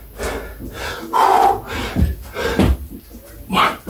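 Heavy breathing of a man exerting himself through a burpee, with a loud exhale about one and a half seconds in and two dull thuds a little after as he drops from standing to the floor on his hands and feet.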